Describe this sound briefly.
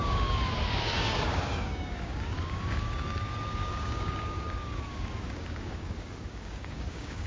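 Emergency vehicle siren wailing slowly.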